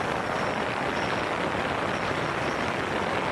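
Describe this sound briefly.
DJI Phantom 4 quadcopter's four electric motors and propellers running steadily in flight, heard from a camera mounted on the drone itself: a loud, even rushing noise with a faint high whine that comes and goes.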